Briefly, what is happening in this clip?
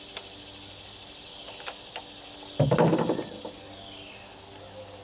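Hand-tool work on a wooden log.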